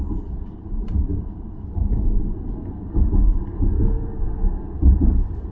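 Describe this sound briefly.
Light-rail tram running along its track, heard from inside the car.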